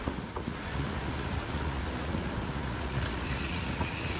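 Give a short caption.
Wind buffeting the microphone while riding a mountain bike, over a steady low rumble of tyres rolling on the trail, with a few faint ticks.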